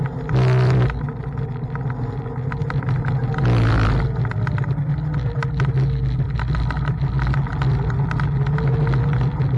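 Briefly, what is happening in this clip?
Steady, loud rush and rumble of riding a Xiaomi M365 Pro electric scooter along a path.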